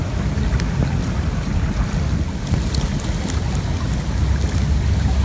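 Water flowing and trickling with small scattered ticks, under a steady low rumble of wind buffeting the microphone.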